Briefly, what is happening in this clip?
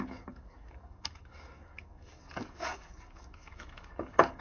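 Scattered light clicks and knocks of hands handling tools and multimeter probe leads at an air-conditioner outdoor unit's wiring terminals.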